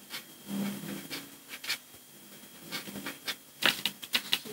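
Felt-tip marker scratching on paper in short, faint strokes as words are written, over a low steady hum.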